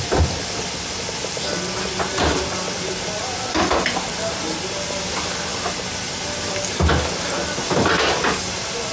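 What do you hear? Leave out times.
Sliced onions frying gently in oil in a nonstick pot over low heat, caramelizing.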